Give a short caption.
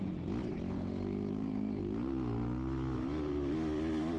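Honda CRF230 dirt bike's single-cylinder four-stroke engine heard from on the bike while it is ridden hard around a motocross track. The engine note climbs and drops over and over with throttle and gear changes.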